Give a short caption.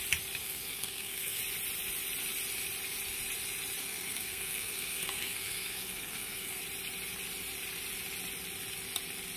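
Soy-sauce and chilli dressing sizzling as it is spooned onto clams on a hot pan.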